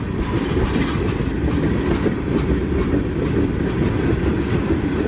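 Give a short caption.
Freight train of railroad tank cars rolling steadily past close by: a continuous heavy rumble of steel wheels on rail, with scattered clicks and clacks as the wheels cross rail joints.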